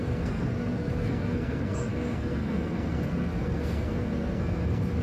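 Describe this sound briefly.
City bus running, heard from inside the cabin as it moves slowly in traffic: a steady low engine and drivetrain hum with a few faint ticks and rattles.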